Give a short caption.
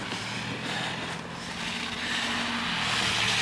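SUV engines running at low crawling speed on an off-road trail, the engine note shifting slightly as they drive.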